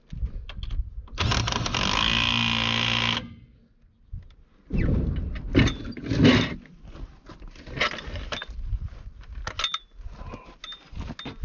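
An impact wrench runs for about two seconds with a steady buzz, spinning off a wheel's lug nuts. Then come scattered metallic clinks and clanks of the lug nuts and tools.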